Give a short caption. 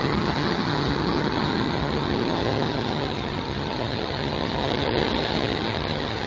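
Sea surf surging into a small rocky cove and breaking against the rocks.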